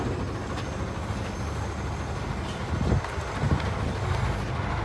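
A vehicle engine running with a steady low rumble. Two dull knocks come about three seconds in.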